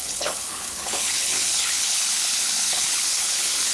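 Green chilli and garlic paste sizzling and spitting in hot mustard oil in a kadai, stirred with a wooden spatula; the hiss grows louder about a second in and then holds steady.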